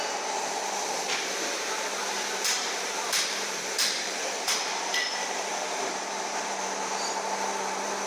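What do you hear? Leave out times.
Hammer knocks in a shoe factory.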